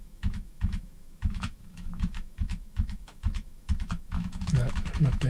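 Computer keyboard keys being tapped in an irregular run of clicks, several a second. A low voice starts murmuring near the end.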